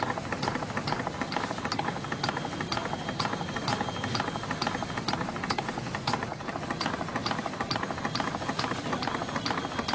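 Homemade single-cylinder petrol engine running fast, its big flywheel spinning. A steady mechanical clatter, with sharp ticks about twice a second.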